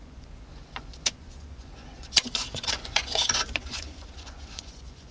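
Small plastic clicks and rattles of a handheld wiring-harness connector and its bundle of wires being turned in the fingers: a few single clicks, then a busier patch of rattling in the middle, over a low steady hum.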